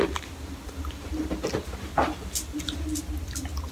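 A person biting and chewing corn on the cob dressed with mayonnaise and cheese: scattered soft, wet mouth clicks and smacks over a low steady hum.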